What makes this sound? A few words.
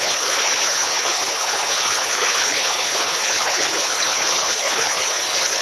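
stream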